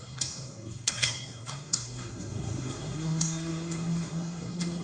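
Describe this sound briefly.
Eating at a plate: a metal spoon and fork clink and scrape on a ceramic plate and salad is chewed, giving a handful of sharp clicks.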